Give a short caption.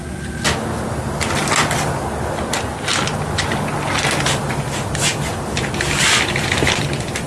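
Metal barbecue tongs clacking and a bag rustling while chicken pieces are handled and laid on a charcoal kettle grill's grate.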